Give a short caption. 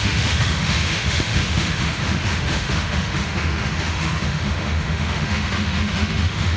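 Covered hopper cars of a Norfolk Southern freight grain train rolling past on the rails.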